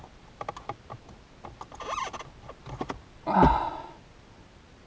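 Small clicks and rattles of plastic as a car airbag module and its wiring plug are handled and the plug is tried in its socket under the dashboard, then a person's sigh about three and a half seconds in, the loudest sound.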